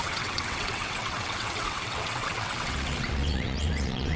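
Shallow creek running over rocks, a steady rush of water. About three seconds in it gives way to a low rumble with faint chirps.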